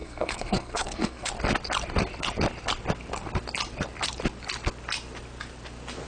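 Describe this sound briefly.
Close-miked eating of steamed dumplings (mandu).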